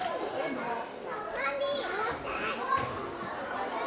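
Many children chattering and calling out at once, their overlapping voices filling the room.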